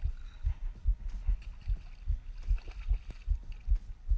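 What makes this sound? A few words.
water splashing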